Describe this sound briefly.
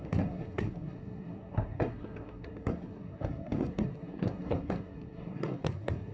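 A large fireworks display.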